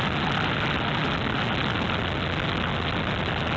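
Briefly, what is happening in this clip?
Motorcycle riding at a steady cruise: engine drone under dense wind and road rush, loud and unchanging.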